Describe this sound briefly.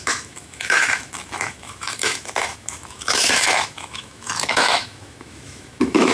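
Close-miked biting and chewing of a crisp pizza crust.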